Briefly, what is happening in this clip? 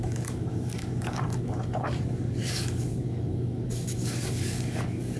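Pages of a paperback coloring book being turned by hand, paper rustling and flapping in many short brushes over a steady low hum.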